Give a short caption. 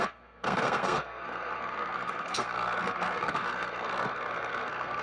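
Zenith Trans-Oceanic H500 tube radio hissing and crackling with static on the broadcast band, no station coming in. The hiss cuts out and back in suddenly a few times, with sharp clicks.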